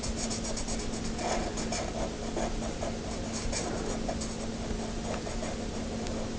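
Black Ohuhu alcohol marker scratching on paper in quick, repeated back-and-forth strokes as it colours in a small area, faint, over a steady low hum.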